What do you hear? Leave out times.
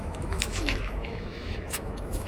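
Street ambience: a low steady rumble and faint voices of passersby.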